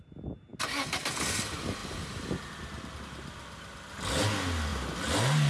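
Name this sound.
car engine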